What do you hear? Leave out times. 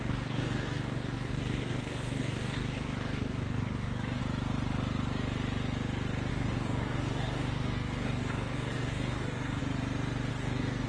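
Riding lawn mower engine, cutting deck removed, running steadily at an even pitch.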